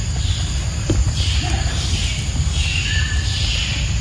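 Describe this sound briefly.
Outdoor forest ambience.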